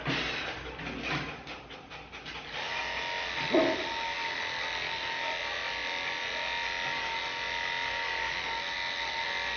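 Electric dog-grooming clippers running with a steady hum, dipping for a couple of seconds near the start. About three and a half seconds in, the muzzled Maltese gives one short cry over the clippers.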